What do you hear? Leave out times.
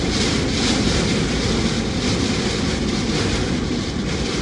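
Strong hurricane wind, sustained around 50 mph, blowing with driving rain and buffeting the microphone.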